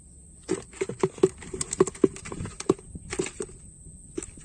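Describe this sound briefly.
Live fish flapping and knocking inside a plastic bucket as they are dropped in.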